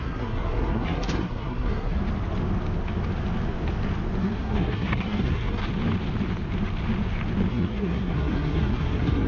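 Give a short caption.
Steady wind rumble on an action camera's microphone while cycling, mixed with road traffic passing alongside.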